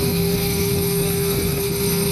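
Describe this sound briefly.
CNC engraving machine's spindle running at constant high speed, a loud, steady whine, as the cutter engraves lettering into an aluminium composite panel, with a few faint ticks.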